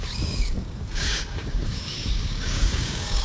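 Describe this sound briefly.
Redcat Earthquake 8e RC car driving hard on concrete: its 1350kv brushless motor whines, rising and falling in pitch with the throttle, while its tape-wrapped off-road tyres squeal as it slides and drifts.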